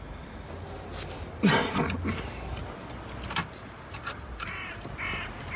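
A crow cawing: one loud harsh caw about one and a half seconds in, then three shorter caws in quick succession near the end. A single sharp knock sounds in between.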